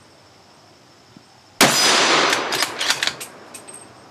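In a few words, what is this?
rifle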